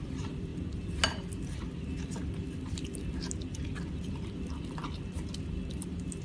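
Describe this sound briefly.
Silicone spatula stirring granulated sugar into melted butter and chocolate in a pot, the sugar grains giving a gritty, crunchy scraping with scattered sharp crackles.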